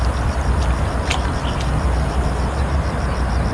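Low, fluttering wind rumble on the microphone, with an insect chirping in a fast, even rhythm of about eight pulses a second. A single sharp click comes about a second in.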